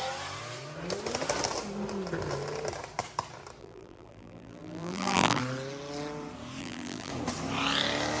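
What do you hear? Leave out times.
Several supercars revving hard and accelerating past one after another, their engine notes rising through the revs and falling away.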